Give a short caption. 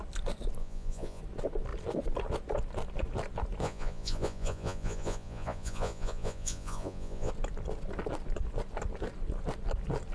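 A person chewing mouthfuls of mala xiang guo, a spicy stir-fry of scallops and glass noodles, close to the microphone: many quick, wet mouth clicks all the way through.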